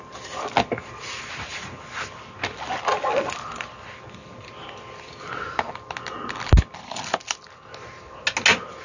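Handling sounds of plastic DVD cases being moved on a hard surface: scattered light clicks and rustles, a sharp knock about six and a half seconds in, the loudest, and another clatter near the end.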